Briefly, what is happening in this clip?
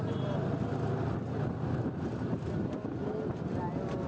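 A John Deere tractor's diesel engine running steadily while driving, heard from aboard the tractor, with people's voices talking over the noise.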